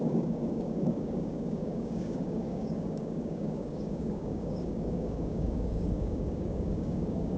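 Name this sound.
fish landing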